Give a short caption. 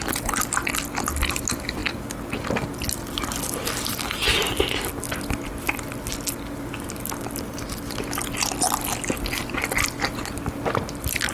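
Close-miked eating of fried chicken: bites into the crispy coating and chewing, with crunches and small wet clicks coming irregularly. A faint steady hum runs underneath.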